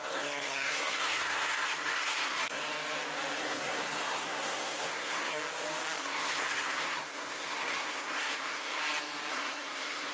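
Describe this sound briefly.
Several 270cc micro sprint car engines racing together, a dense blend of high revving engine notes that waver up and down as the pack laps the track.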